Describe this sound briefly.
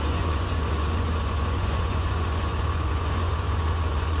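New Holland combine harvester's engine running steadily, a low even hum with a faint steady whine above it.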